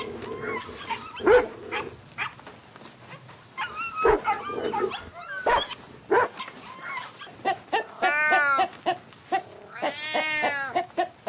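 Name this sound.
hen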